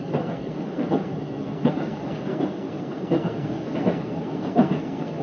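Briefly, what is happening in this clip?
Train running along the track, heard from inside the carriage.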